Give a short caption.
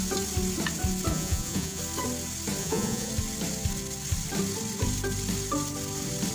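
Garlic, onion and tomatoes sizzling in a hot frying pan.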